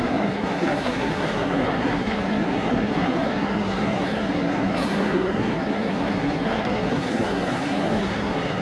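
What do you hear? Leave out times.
Freight train of coal hopper wagons rolling past steadily, a continuous rumble of wheels on rail with no breaks or distinct knocks.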